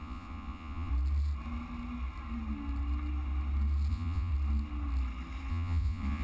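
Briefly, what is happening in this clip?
Jeep Wrangler JK engine running as it drives a dirt trail, its pitch rising and falling with the throttle over a heavy low rumble.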